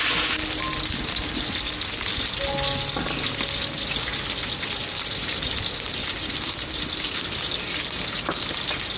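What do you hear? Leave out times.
Diced vegetables and rice sizzling in a hot wok while a metal spatula stirs and scrapes against the pan with scattered clicks.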